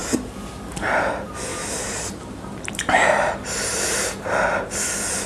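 A man breathing hard through his mouth between bites of hot green chillies: several hissing breaths in and out, the sucking-air reaction to the chilli burn.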